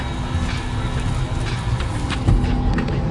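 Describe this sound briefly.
Airliner cabin at the gate during boarding.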